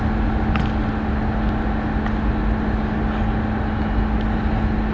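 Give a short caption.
Steady outdoor background hum: a low rumble with a constant tone running under it, and a few faint clicks.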